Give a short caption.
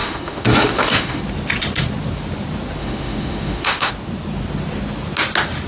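A makeup brush tapping against a cardboard eyeshadow palette.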